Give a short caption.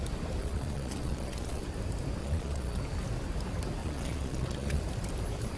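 Steady rain with a continuous low rumble and scattered sharp ticks, like a thunderstorm ambience track.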